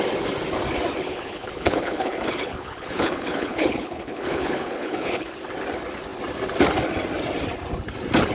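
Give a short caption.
Dog sled moving over snow.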